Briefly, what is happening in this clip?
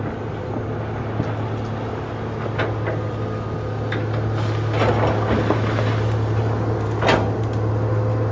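Excavator's diesel engine running at a steady low drone.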